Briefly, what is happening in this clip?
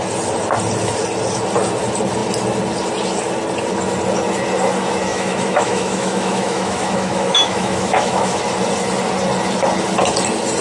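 Wooden spoon stirring sliced ham and mushrooms in butter in a stainless steel pan, knocking and scraping against the pan at irregular intervals over a steady hum.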